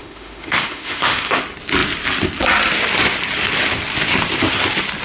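Shoe-box wrapping being handled by hand: paper and plastic crinkling and rustling in a string of sharp, irregular crackles, starting about half a second in.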